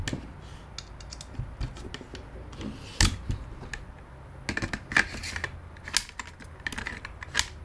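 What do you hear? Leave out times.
Irregular clicks, clacks and knocks of a WE MSK gas blowback airsoft rifle's parts being handled and taken apart, pieces knocking together and set down on the bench, over a low steady hum.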